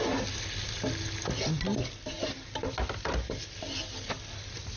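Meat frying in oil in a pot with spices, sizzling steadily, while a spoon stirs it and knocks against the pot several times at irregular intervals.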